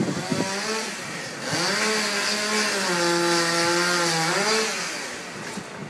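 Chainsaw revving up and cutting through a plane-tree branch, its pitch sagging as it bites into the wood, then rising as it comes free before dying away. Wind buffets the microphone at the start.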